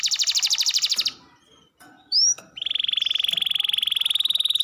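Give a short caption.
Domestic canary singing: short rising chirps broken by long buzzing rolls.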